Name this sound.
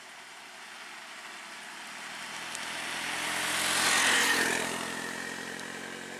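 vehicle engine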